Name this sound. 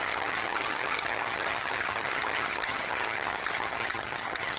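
applause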